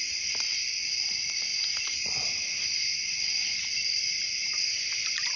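Steady, high-pitched chorus of night-singing insects, with a few faint clicks and one sharper tick near the end.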